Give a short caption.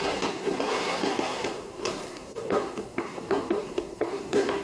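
A 2 mm hex driver turning small screws into a foam model-jet wing, with scattered small clicks and rubbing of hands on the foam airframe.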